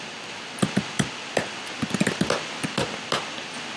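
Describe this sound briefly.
Keystrokes on a computer keyboard.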